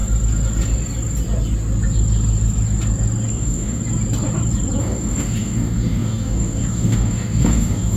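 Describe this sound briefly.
Outdoor ambience with a steady low rumble, over which an insect chirrs on one unbroken high note.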